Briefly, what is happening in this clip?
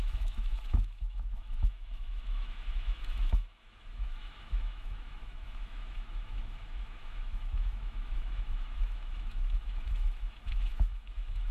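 Mountain bike descending a dirt and gravel downhill trail, filmed by an action camera on the rider: heavy wind noise rumbling over the camera's microphone with tyres hissing and crunching on loose gravel and the bike knocking over rough ground.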